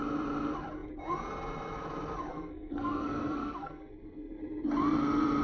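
Radio-controlled toy dump truck's electric drive motor and gears whining in four short bursts, each rising in pitch as it spins up and falling as it stops, with the last burst running on to the end.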